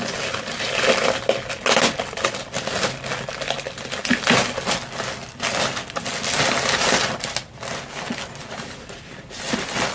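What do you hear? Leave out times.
Clear plastic packaging wrap crinkling and tearing as it is handled and pulled off a boxed product, with an irregular rustle throughout.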